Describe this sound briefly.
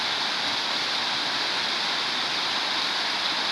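Small waterfall cascading down a smooth rock face into shallow pools.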